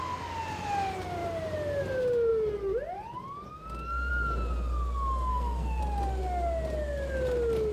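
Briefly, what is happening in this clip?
Fire engine siren wailing in a slow repeating cycle: each sweep rises quickly.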